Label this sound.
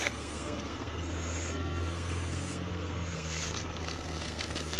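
cat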